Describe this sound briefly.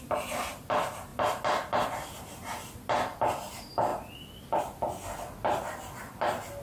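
Chalk writing on a small blackboard.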